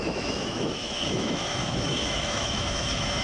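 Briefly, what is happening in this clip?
B-1B Lancer bomber's four turbofan jet engines running, a loud rush under a high turbine whine.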